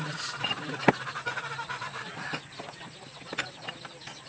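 Metal clinks and knocks as a wrench works on a car's front disc-brake caliper, with a sharp clink about a second in. Faint animal calls are in the background.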